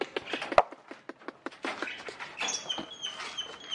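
Lovebirds chirping: sharp clicks and chips at first, then from about two and a half seconds a quick run of short, high chirps, about five a second.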